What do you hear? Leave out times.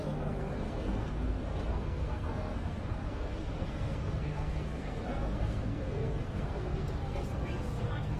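Busy city street ambience: indistinct chatter of passers-by over a steady low traffic rumble.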